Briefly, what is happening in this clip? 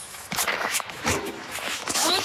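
Footsteps on dry, hard ground.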